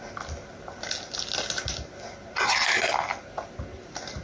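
Chopped walnuts being spooned into hollowed-out peeled apples: faint scraping, crunching and rustling of the spoon, nuts and baking paper, with a louder rustle about two and a half seconds in.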